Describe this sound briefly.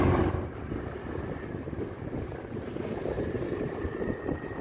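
Motorcycle riding along.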